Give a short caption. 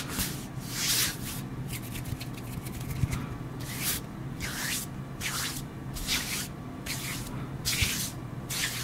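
Hands rubbing palms together close to a sensitive microphone.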